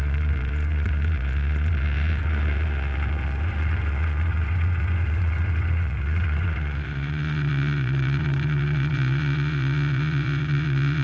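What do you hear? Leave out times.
Scooter engine running steadily at cruising speed on the open road, heard from the riding scooter itself.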